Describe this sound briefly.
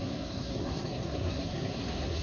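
Stir-frying in a wok.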